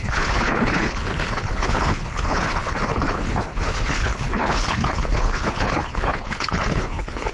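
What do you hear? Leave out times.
Wind buffeting the microphone, with the rumble and rattle of a downhill mountain bike ridden fast over rough, muddy ground, in uneven surges.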